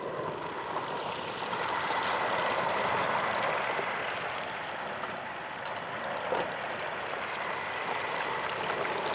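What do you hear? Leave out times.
A whole turkey deep-frying in a pot of hot oil, the oil bubbling and sizzling steadily.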